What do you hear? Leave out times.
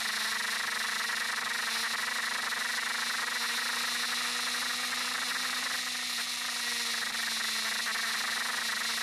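Suzuki GSX-R inline-four engine pulling at a steady pitch, with heavy wind noise over the bike-mounted microphone.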